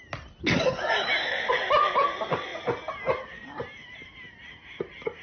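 A person laughing, breaking out suddenly about half a second in and loudest at first, then trailing off into short bursts of giggling. A thin high whine runs underneath.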